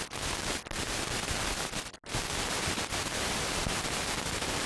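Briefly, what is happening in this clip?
Steady hiss of a film soundtrack with no recorded sound on it, broken by several brief dropouts and a faint click.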